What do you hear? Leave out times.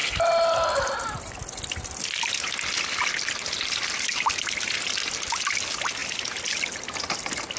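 Tap water running and splashing onto produce and into a stainless steel colander as fruit and a cabbage are rinsed by hand, the splashing swelling and easing as the hands move under the stream.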